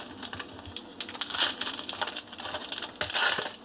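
Foil wrapper of a trading-card pack crinkling and tearing as it is pulled open by hand, with two louder spells of crackling about a second and a half and about three seconds in.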